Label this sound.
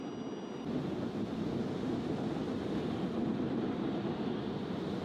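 car wash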